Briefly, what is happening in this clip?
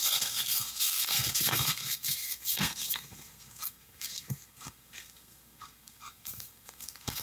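A stack of thin printed background papers rustling and crinkling as they are shuffled and fanned through by hand.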